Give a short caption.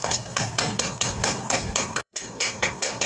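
Slotted metal spatula scraping and knocking against a metal wok while stirring and breaking up frying eggs.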